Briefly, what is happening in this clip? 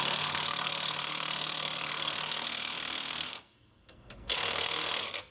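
Cordless impact wrench running on the bolts of a trailer's slipper spring box, driving them tight. It goes in three bursts.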